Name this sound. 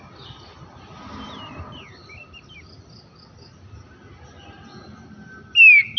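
magpie-robin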